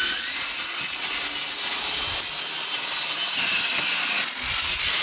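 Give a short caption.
Cordless power saw running and cutting through a cooked turkey on a table, a continuous noisy buzz that rises and falls as the blade bites into meat and bone.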